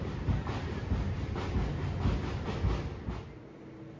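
Passing train's wheels clacking over rail joints in a steady rhythm, often in pairs, over a running rumble. It cuts off about three seconds in, leaving a quiet low hum.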